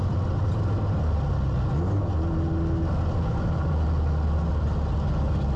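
Mini stock race car's engine heard from inside the cockpit, running loud at low revs, mostly steady with small dips and rises in pitch.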